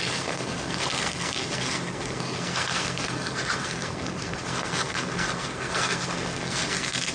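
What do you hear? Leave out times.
Kitchen paper towel rustling and crinkling in repeated bursts as it is crumpled and rubbed over a warmed wax-seal melting spoon, wiping off the leftover sealing wax, with a couple of light clicks.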